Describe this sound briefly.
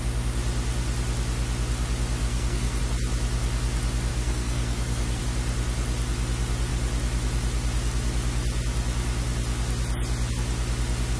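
A steady hiss with a low electrical hum under it, unchanging throughout; no other sound stands out.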